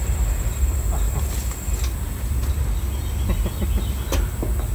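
Footsteps crunching on leaf litter and twigs, with scattered clicks and a low rumble of a handheld microphone being carried. A steady high insect drone runs underneath.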